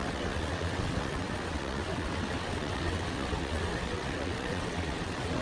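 Steady rush of water from Iguazu Falls: an even, unbroken noise.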